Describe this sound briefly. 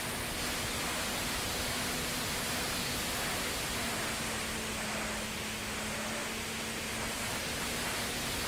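Rushing wind and airflow noise on the onboard camera of a Flyzone Seawind RC plane in flight, over the steady hum of its electric motor. The motor's pitch steps slightly up and down several times as the throttle changes.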